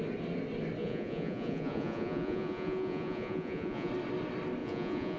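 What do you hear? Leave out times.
O gauge Lionel train cars rolling past on the track: a steady rumble of wheels on the rails.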